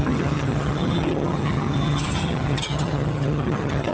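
Metal serving utensils clinking and scraping against the rims of large metal cooking pots as food is dished out, a few separate sharp clinks over a steady background noise.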